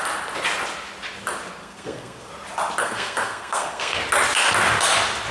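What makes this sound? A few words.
table tennis ball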